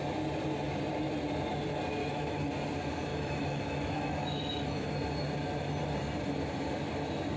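Goods train of brake vans and wagons rolling past: a steady rumble of steel wheels on rail, with a thin high wheel squeal now and then.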